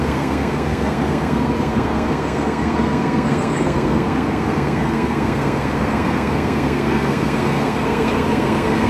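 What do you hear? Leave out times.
Steady street traffic and idling vehicle engines, a constant low hum under road noise.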